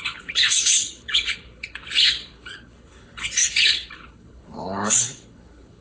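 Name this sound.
budgerigar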